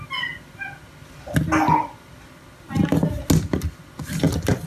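Plastic Ericsson mobile phone clicking and knocking against a laminated tabletop as it is handled and turned over, a series of sharp taps in the second half. A few short high chirping tones sound in the first second.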